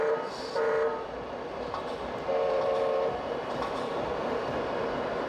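Multi-tone air horn from a model truck's sound module: two short blasts about a second apart, then a longer one, over a steady din.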